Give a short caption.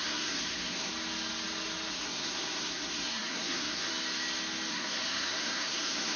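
Car-wash self-service vacuum running steadily with a motor whine. A lower tone in it slowly wavers up and down throughout.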